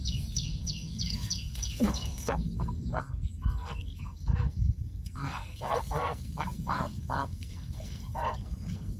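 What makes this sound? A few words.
goose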